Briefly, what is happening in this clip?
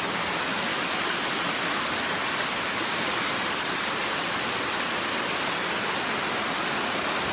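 Floodwater rushing through a city street: a loud, steady rush of water.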